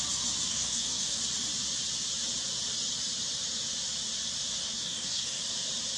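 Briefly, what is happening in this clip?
Steady, high-pitched outdoor hiss with a low rumble beneath, unchanging throughout.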